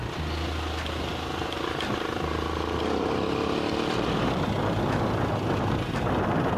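AJP PR7's single-cylinder engine running under way on a gravel track, with wheel and wind noise over it; it grows louder about two and a half seconds in.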